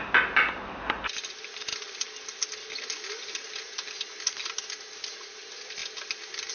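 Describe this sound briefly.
Light, irregular metallic clinks and ticks of a size 18 wrench working on the front axle bolt of an electric scooter.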